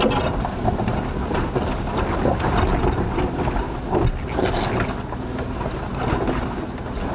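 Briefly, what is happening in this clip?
Ford Ranger pickup heard from inside the cab as it crawls over a rocky trail: the engine runs low and steady under a rumble of tyres and body, with occasional sharp knocks as it goes over rocks.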